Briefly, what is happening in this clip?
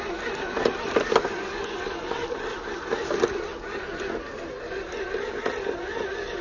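Fayee FY004A RC 6x6 truck's electric drive motor and gearbox whining as it drives, the pitch wavering with the throttle.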